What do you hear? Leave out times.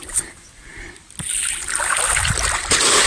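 Rainbow trout splashing at the pond surface as they feed: two stretches of splashing.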